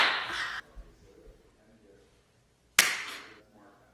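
Two sharp slap-like bursts, one at the start and one about three seconds in, each trailing off in a short hiss.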